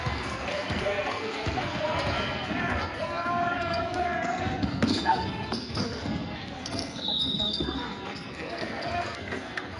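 A basketball being dribbled on a hardwood gym floor during a game, with players and spectators shouting throughout and a short high tone about three-quarters of the way in.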